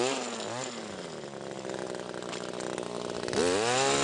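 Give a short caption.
Echo PAS-266 power head's small two-stroke engine driving the Pro Paddle power broom, revving up and dropping back over and over.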